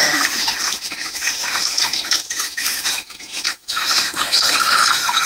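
White vinegar poured from a large jug into a plastic tub of padlocks, heard as faint trickling and dripping of liquid as the tub fills to cover the locks.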